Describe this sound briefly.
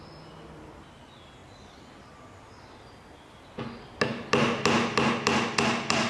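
A small hammer tapping thin nails into the thin wooden panels of a small box.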